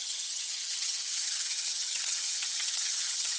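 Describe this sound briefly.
Top blade beef steak sizzling in a frying pan.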